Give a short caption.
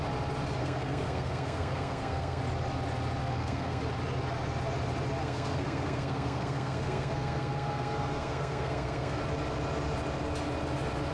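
Interior sound of a Scania K320UB city bus under way: its five-cylinder diesel and ZF Ecolife automatic gearbox running at a steady speed, a loud drone with a held whine over road and rattle noise.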